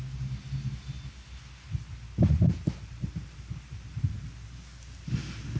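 A faint low hum, then a cluster of dull low thumps about two and a half seconds in, followed by scattered softer knocks.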